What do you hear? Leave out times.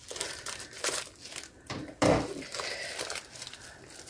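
Packaging being handled and unwrapped: soft crinkling and rustling in short crackles.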